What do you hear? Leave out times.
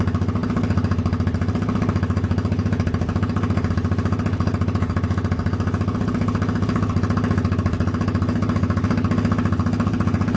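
Suzuki LTZ 400 quad's single-cylinder four-stroke engine running through a Leo Vince aftermarket exhaust with a racing end cap.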